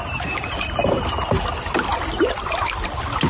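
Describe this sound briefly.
Scattered, irregular knocks and bumps on a small fishing boat while an angler handles a rod with a hooked fish on.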